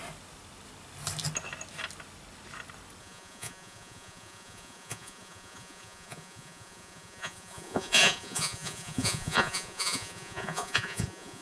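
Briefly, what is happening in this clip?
Metal tweezers and small tools clicking and scraping against a phone's metal middle frame, in scattered taps with quiet gaps between.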